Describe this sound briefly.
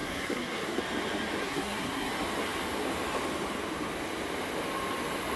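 A green Great Western Railway passenger train running close past a platform.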